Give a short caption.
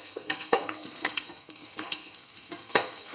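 Sliced onion and shallots sizzling in a little hot oil in a stainless steel pan, a steady hiss dotted with frequent crackles and pops as the onion sautés.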